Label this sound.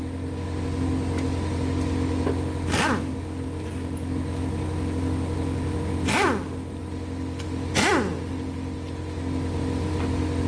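impact wrench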